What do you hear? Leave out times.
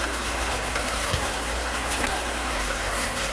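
Raw chicken feet being washed and handled by hand in basins of water.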